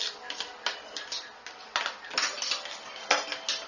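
Metal kitchen knife and spoon tapping and scraping against the bottom of a plastic tub while cutting and scooping set coffee jelly into cubes: a string of sharp, irregular clicks.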